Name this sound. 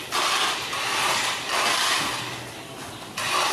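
toy car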